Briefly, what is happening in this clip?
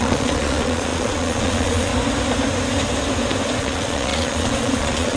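A mass of honeybees from a wild colony being moved out of a hollow log into a hive box, buzzing as one steady, low, even hum. A short burst of noise.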